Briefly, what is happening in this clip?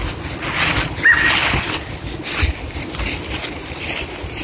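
Dry fallen leaves rustling and crackling under a small dog's wheelchair wheels and paws as it walks through leaf litter.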